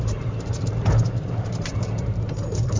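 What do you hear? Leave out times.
Funicular car running along its track: a steady low hum with frequent irregular clicks and knocks.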